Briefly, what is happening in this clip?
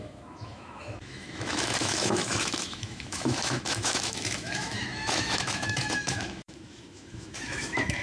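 Irregular metallic clicks, rattles and knocks as a DeWalt DW5200 chainsaw's loose saw chain and guide bar are handled and the chain is fitted around the drive sprocket and onto the bar.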